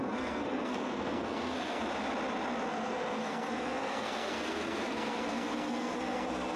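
A field of Japanese auto race bikes, their 600cc twin-cylinder engines running together in one loud roar as the pack launches from the start and races around the oval. The sound grows brighter and fuller a little past halfway in, as the pack passes nearer.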